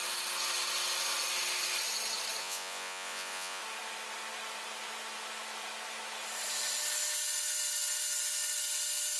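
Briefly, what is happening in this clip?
Metal lathe running while a cutting tool takes chips off spinning metal stock: a steady machine whirr with a high hiss.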